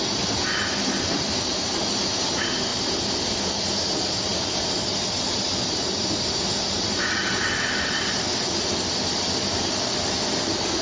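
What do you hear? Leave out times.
Train running, heard from inside the driver's cab.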